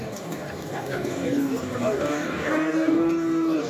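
A cow mooing: one long, steady low call lasting about a second and a half, starting about halfway through.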